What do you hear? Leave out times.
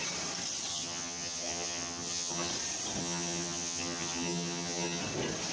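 Pressure cooker production line machinery running: a steady mechanical hiss and hum with irregular knocks from the presses and forming machines.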